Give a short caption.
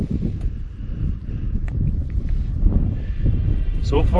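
Wind buffeting the microphone on open lake ice, with footsteps crunching on the snowy ice surface.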